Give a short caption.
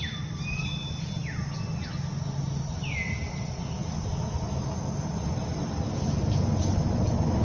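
Motor vehicles passing nearby: a low engine hum that swells and fades several times.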